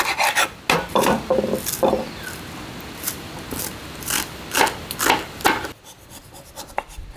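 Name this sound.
knife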